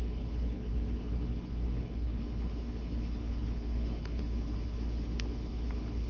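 A running refrigerator, its newly fitted Embraco reciprocating compressor humming steadily and evenly, with a faint click near the end.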